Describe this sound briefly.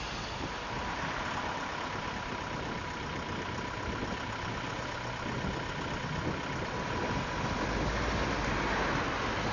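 Road traffic.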